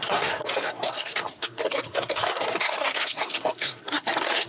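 Knorr Snack Pot instant pasta cups being opened by hand: plastic lids pulled off and the peel-off seals torn back, a run of irregular crinkling, scratching rustles with small clicks.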